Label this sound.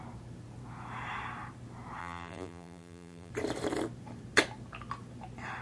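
breathing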